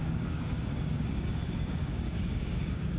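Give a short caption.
Dense motorcycle traffic: many small motorcycle engines running together in a steady low drone as the crowd rides across a level crossing.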